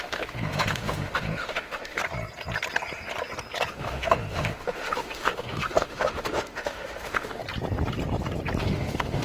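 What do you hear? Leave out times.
Animals eating at their feed, with dense, quick chomping and smacking sounds throughout.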